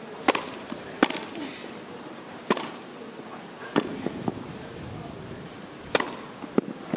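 Tennis ball struck back and forth by rackets in a rally on a grass court: a series of sharp pops, roughly one every second or two, some followed closely by a softer second knock.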